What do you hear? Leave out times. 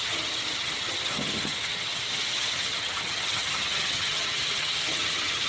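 Food sizzling steadily in a hot frying pan.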